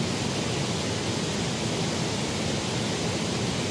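Steady rushing of a small, shallow stream flowing over a riffle.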